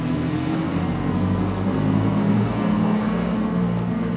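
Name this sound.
bus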